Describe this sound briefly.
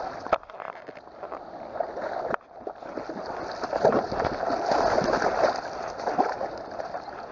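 Shallow river water running and splashing over rocks close to the microphone, with splashes as a small hooked Chinook salmon is played in the shallows.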